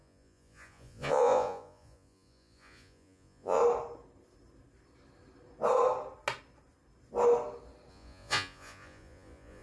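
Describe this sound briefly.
A dog barking.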